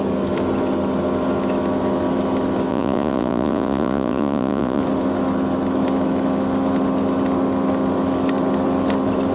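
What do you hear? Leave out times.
Bass Cat Bay Cat bay boat's outboard motor running under way, a steady drone over wind and water noise.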